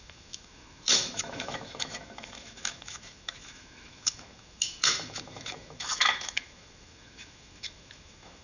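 A nail punched by hand through the thin aluminium wall of a soda can, making the ring of jet holes for a can alcohol stove. Two sharp pops, about half a second in and about four and a half seconds in, each with a brief ring from the can, and lighter clicks and scrapes of metal between them.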